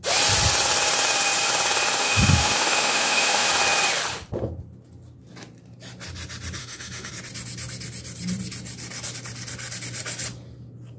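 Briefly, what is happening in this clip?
Abrasive scrubbing on a rusty steel drill bit to strip the rust, in three long stretches.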